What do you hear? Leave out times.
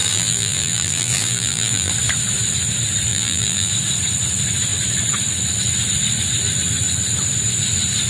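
Steady outdoor ambience: an even, high insect drone over faint hiss.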